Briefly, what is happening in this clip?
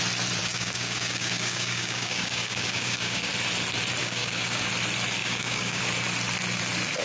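Thin potato slices frying in hot oil for homemade potato chips.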